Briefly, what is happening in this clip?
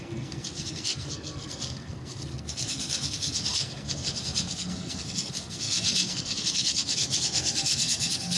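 Dry cement powder being shaken through a stainless-steel mesh sieve.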